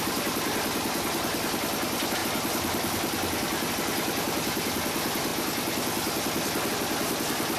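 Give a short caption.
The engine driving a brick-making machine runs steadily with a fast, even chugging pulse while the machine is washed out with water after production.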